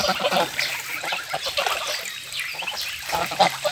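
Young domestic goslings calling softly while they swim, with light water splashing from their paddling and wing-flapping.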